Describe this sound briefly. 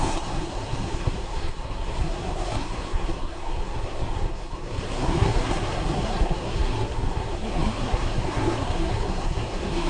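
Metre-gauge X305 diesel railcar running through a tunnel, heard from its front cab: a steady, loud rumble of engine and wheels on rail, with a held hum.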